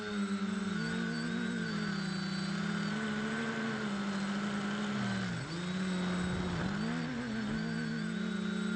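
Small drone's electric motors and propellers whining steadily, the pitch falling sharply for a moment about five and a half seconds in and then climbing back.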